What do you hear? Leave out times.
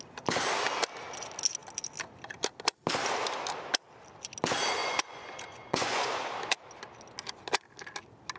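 Brass-cased 7.62x51 (M118LR) rifle cartridges being pushed one at a time into a Magpul PMAG 20 polymer magazine: four scraping slides of brass against the feed lips and plastic, each set off by sharp clicks as a round seats.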